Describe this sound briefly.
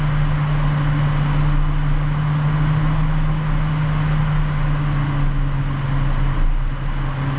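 Mercedes-AMG A45's turbocharged four-cylinder engine heard under loud wind noise and rumble from the rough road surface.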